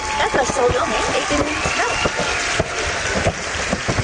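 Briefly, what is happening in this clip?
Distant fireworks finale: a dense, unbroken string of bangs and crackles, with people's voices nearby.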